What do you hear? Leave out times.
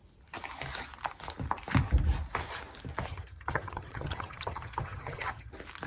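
Thick lightweight spackling and paint being stirred by hand in a bowl: irregular scraping and sticky clicking, with a couple of louder knocks against the bowl.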